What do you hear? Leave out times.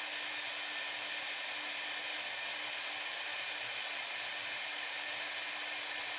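Two spindles of a double-head CNC router running together, their V-bits engraving a board: a steady, unbroken hiss and whine with a constant low tone underneath.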